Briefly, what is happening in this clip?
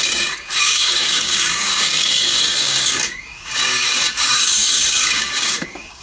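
Handheld die grinder running at high speed against the aluminium crankcase of a Yamaha GP1300R, cleaning out around a V-ground crack and stripping the paint.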